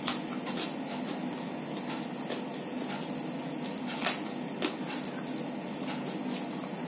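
Crisp bites and chewing of raw cucumber and carrot slices: a few sharp crunches near the start, the loudest about three and a half seconds in and one more soon after. A steady low hum runs underneath.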